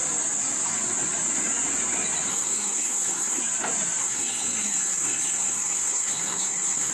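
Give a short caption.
Steady high-pitched drone of insects.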